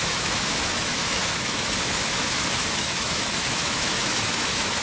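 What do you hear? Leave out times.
Hot-spring waterfall pouring down a rock face close by: a loud, steady rush of falling water.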